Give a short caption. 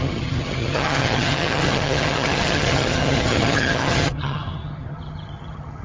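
Sectional garage door being run by its electric opener: a steady motor hum.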